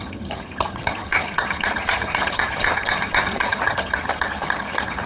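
Congregation clapping together in a steady rhythm, about four claps a second. It starts about half a second in and thins out near the end.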